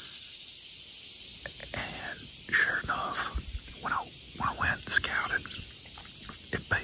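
Steady, high-pitched chorus of insects, an unbroken shrill drone.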